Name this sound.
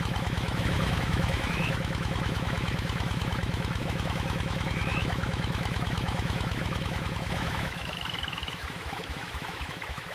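engine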